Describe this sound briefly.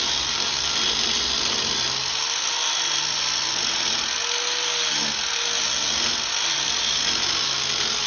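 Handheld angle grinder running continuously against sheet steel, grinding the edge down to fit; the motor's tone dips and recovers slightly a few times as it bites.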